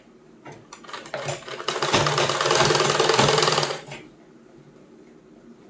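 Black domestic sewing machine stitching through cotton nighty fabric. It starts with a few slow stitches about half a second in, runs fast and steady for about two seconds, then stops about three and a half seconds in.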